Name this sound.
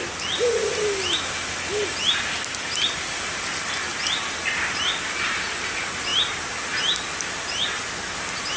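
pigeon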